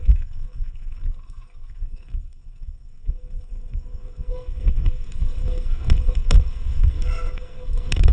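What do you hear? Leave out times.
Mountain bike descending a rough forest trail: wind rumbling on the microphone, with the bike rattling and knocking over rocks and roots.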